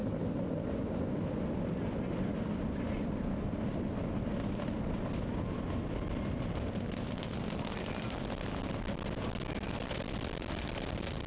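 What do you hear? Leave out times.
Space Shuttle launch heard from a distance during ascent: its two solid rocket boosters and three main engines give a loud, steady low rumble.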